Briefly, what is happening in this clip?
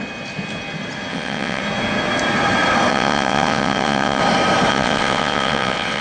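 Tram passing on street rails.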